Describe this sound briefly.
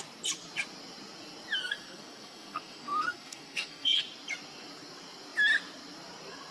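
Baby macaque crying in distress: a string of short, high-pitched shrieks and squeals at irregular intervals, some falling in pitch.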